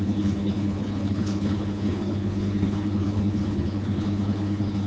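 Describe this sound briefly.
Steady low machine hum that holds the same pitch throughout, with faint voices in the background.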